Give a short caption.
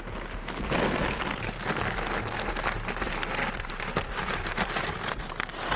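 Gritty scraping and clattering on stony ground, with many small sharp clicks, as stones and gravel are handled.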